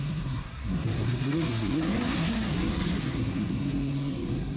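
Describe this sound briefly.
1968 Chevrolet Camaro SS's V8 engine running loudly at idle.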